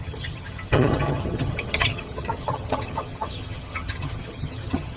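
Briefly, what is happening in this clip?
Transmission and hydraulic oil glugging irregularly from a plastic jerrycan into the gearbox filler of an IMT tractor, with hens clucking nearby.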